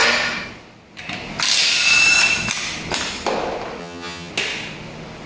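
Hydraulic floor jack being pumped by its long handle to lift the front of an ATV: a series of separate mechanical clunks and clicks, unevenly spaced, with one longer rasping stroke about one and a half seconds in.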